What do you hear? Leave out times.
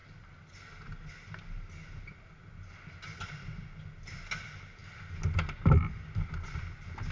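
Garlando foosball table in play: the ball and the players' figures clacking and knocking, with rods sliding and banging against the table.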